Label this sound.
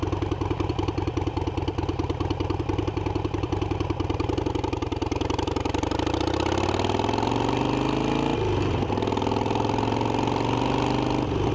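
motorcycle engine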